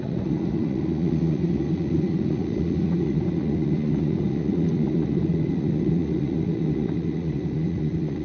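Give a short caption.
Cabin noise of a Ryanair Boeing 737 taxiing: a steady low rumble from its jet engines at idle and the airframe rolling along the taxiway.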